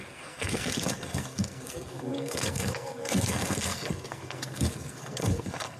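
Handfuls of earth thrown into an open grave, landing on the coffin lid as several separate thuds and patters.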